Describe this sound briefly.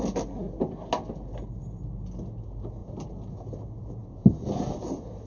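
Scattered clicks, rattles and rustling of tools being rummaged through to fetch a small screwdriver.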